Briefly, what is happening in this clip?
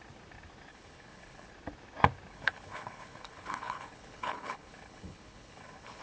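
Siamese kittens scrambling in and around a carpet-covered cat tree.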